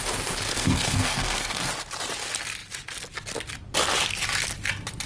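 Aluminium foil crinkling and crackling as it is scrunched and pressed by hand around a small water container. There are a few soft knocks in the first second and a half, and the crackling eases off in the middle before picking up again near the end.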